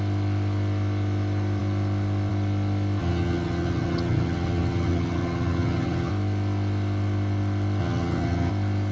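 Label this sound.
hot air station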